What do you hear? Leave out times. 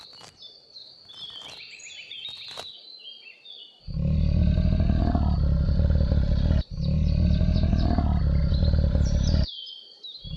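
Birds chirping over a steady high insect tone, with many sharp clicks.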